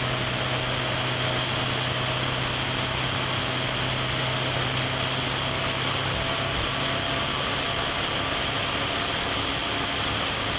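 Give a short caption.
Motorcycle riding at highway speed, heard from on board: a steady engine hum under loud, even rushing of wind and road noise.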